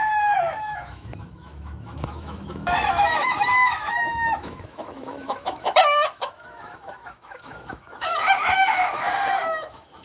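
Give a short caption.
Gamecock roosters crowing one after another.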